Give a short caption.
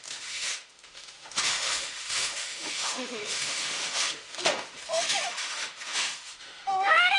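Wrapping paper being torn and crumpled in repeated bursts as gifts are unwrapped.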